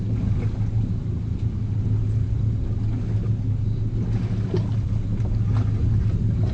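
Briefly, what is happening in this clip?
Motorboat engine running steadily with a constant low hum as the boat is manoeuvred astern to set up on the anchor. A few faint knocks sound over it.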